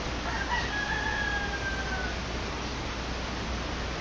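A faint, drawn-out animal call, about two seconds long and falling slightly in pitch, heard over near-silent room tone.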